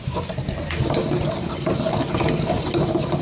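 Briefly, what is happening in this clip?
Hand-cranked wooden cam toys being turned: wooden cams, followers and axles clicking and knocking in an uneven clatter, with a few sharper knocks.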